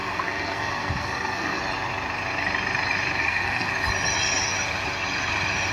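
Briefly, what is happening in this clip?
Medical helicopter running on the ground: a steady high turbine whine over the constant rush of the turning rotor.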